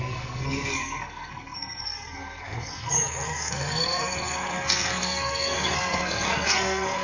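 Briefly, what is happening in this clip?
Truck engine running as it slowly approaches, its pitch rising and falling.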